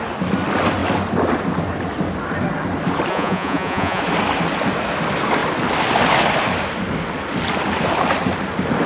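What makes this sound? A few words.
ocean waves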